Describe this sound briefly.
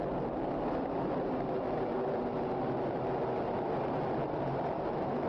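Steady, loud rush of wind and ship noise on a container ship's open deck.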